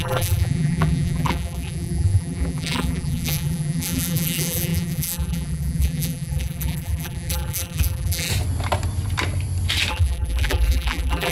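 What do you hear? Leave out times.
Yamaha 110 SS two-stroke engine idling with a steady low hum, just after being kick-started. Keys rattle and click on the ignition over it.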